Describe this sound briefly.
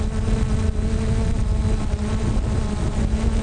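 Multirotor drone's electric motors and propellers hovering, a steady hum at a constant pitch heard from the drone itself.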